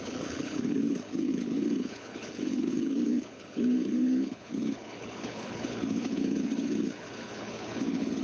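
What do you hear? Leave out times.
Dirt bike engine running as the bike is ridden over a rough trail.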